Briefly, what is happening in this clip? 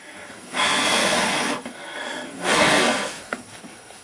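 A person blowing out breath in several airy puffs.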